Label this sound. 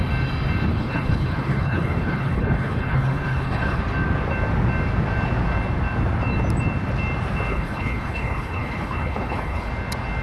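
train horn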